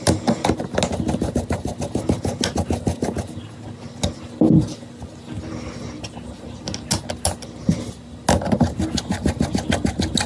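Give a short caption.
Clicks, light rattles and scrapes of a Yamaha Grizzly 660 carburetor and its small parts being handled and fitted together by hand.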